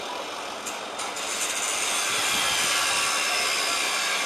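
Angle grinder cutting through a metal wheel clamp on a car wheel: a steady, high grinding hiss that grows louder about one and a half seconds in.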